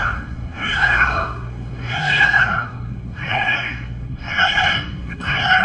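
A domestic cat meowing over and over, about once a second, each meow rising and then falling in pitch.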